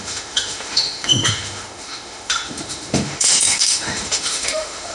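Teacups and spoons clinking in a scattered series of light chinks as tea is served and stirred, with a louder clatter about three and a half seconds in.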